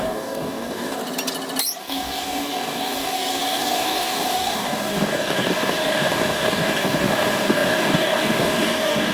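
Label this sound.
lathe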